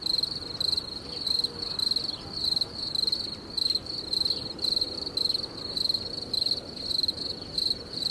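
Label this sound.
insect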